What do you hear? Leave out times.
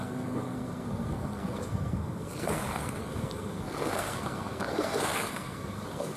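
Small sea waves washing on a pebble beach, with wind on the microphone; the wash swells a few times, briefly louder each time.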